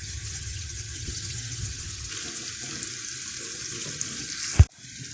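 Chicken pieces deep-frying in hot oil: a steady sizzle. About five seconds in, a single sharp thump cuts it off, and a fainter hiss follows.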